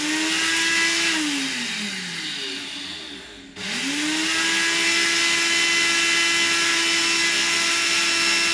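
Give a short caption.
Electric blender running in bursts while blending a smoothie.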